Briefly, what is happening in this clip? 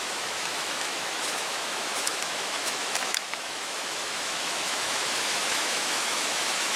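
Rain falling on forest leaves.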